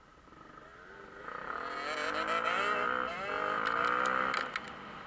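Dirt bike engine accelerating, its pitch climbing, dropping briefly, then climbing again. Two sharp clicks come near the end of the run.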